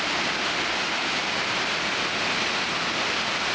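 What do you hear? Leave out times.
Harvalem waterfall in monsoon flood: a loud, steady rush of heavy falling water. The tone and level shift suddenly a few times.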